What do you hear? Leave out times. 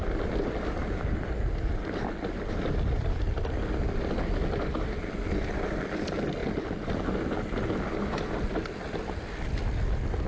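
Wind buffeting an action camera's microphone while an electric mountain bike rides down a rough trail. The tyres rumble on the ground and there are many small knocks and rattles from the bike over bumps.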